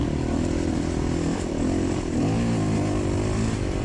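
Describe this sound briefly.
Dirt bike engine under way on a trail, heard from the rider's own bike, its pitch rising and falling as the throttle opens and closes.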